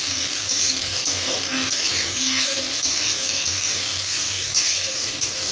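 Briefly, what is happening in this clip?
Julienned potatoes and green chillies sizzling steadily in hot mustard oil in a steel kadhai, stirred with a metal spatula that taps and scrapes the pan now and then.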